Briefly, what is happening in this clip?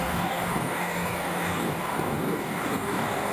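Heavy truck diesel engine running steadily at a constant speed.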